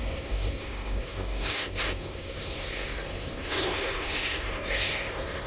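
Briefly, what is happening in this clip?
Johnson 70 hp four-stroke outboard engine running.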